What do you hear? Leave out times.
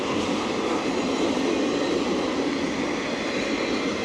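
Freight train's autorack cars rolling past at speed.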